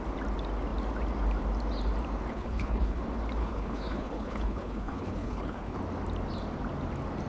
At this point, beneath the road there is a stream flowing during the wet season. Stressed cars and busy people passing by over, only rats & birds take the time to rest on the peaceful chants of the water going down to the sea.